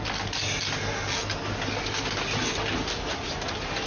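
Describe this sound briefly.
Steady low hum of a ferry's machinery and ventilation in a cabin corridor, with scattered short clicks and rustles over it.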